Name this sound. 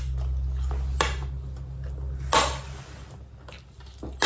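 spoon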